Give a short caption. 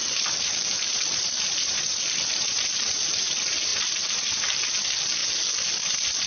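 Steady rain: an even, high hiss of falling water with a fine patter of drops, unchanging throughout.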